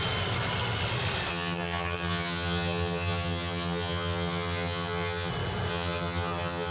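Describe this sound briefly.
Small electric RC model aircraft's motor and propeller whining, the pitch gliding up and down as the throttle changes, over a steady low hum.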